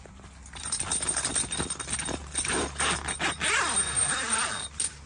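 The door zipper of a canvas bell tent being pulled open in a run of rasping tugs, loudest near the end.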